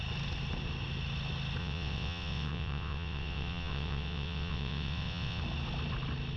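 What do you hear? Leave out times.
Motorcycle engine running steadily at cruising speed, with gravel crackling under the tyres.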